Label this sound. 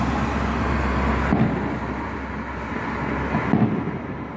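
fireworks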